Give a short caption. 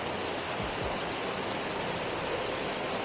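Steady rush of a small rainforest-stream cascade pouring into a rock pool.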